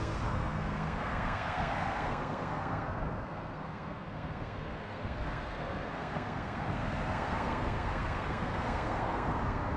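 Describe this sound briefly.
Street traffic: a vehicle's engine idling close by with a low steady hum.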